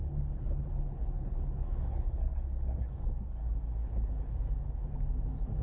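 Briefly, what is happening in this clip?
Car engine and road noise heard from inside the cabin as the car drives slowly through shallow floodwater on the road: a steady low rumble with a wash of noise from the tyres in the water.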